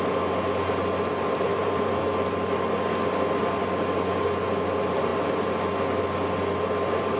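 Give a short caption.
Steady cabin drone of a Saab 340B's twin General Electric CT7-9B turboprops and propellers during descent for landing, heard from inside the cabin beside the wing: a low propeller hum with a steady whine above it.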